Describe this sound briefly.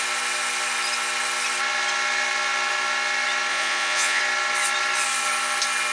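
Small benchtop wood lathe's electric motor running with a steady whine, with the hiss of a hand-held sanding pad pressed against the spinning wooden workpiece.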